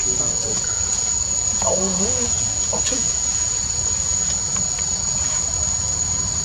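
Insects droning steadily at a high pitch, with a short faint call about one and a half seconds in.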